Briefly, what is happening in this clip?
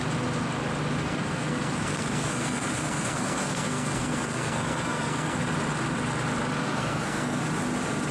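A motor running at a steady speed: a low, even hum with a wash of noise over it, no change in pace.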